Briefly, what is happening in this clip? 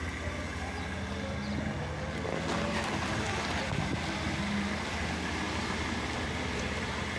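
A car engine running with a steady low rumble, its pitch shifting slightly now and then.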